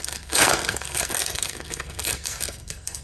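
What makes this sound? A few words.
card pack wrapper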